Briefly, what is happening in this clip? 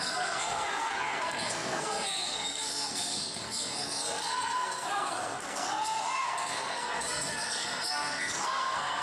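Basketball game in a gym hall: the ball bouncing on the court amid players' and spectators' shouting and chatter, echoing in the large room.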